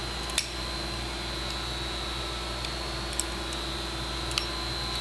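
Steady background hum, with a few small metal clicks as locking pliers (vise grips) twist and pull a pin out of a rifle's trigger-guard tab in its wooden stock, one about half a second in and another near the end.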